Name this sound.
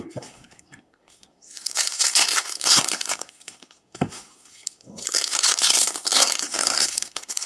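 card pack wrapper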